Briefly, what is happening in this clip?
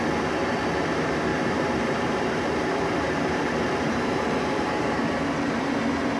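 CNC lathe turning a metal part: the spinning chuck and the cut make a loud, steady mechanical running sound.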